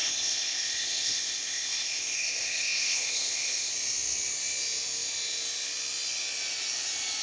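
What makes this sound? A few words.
circular saw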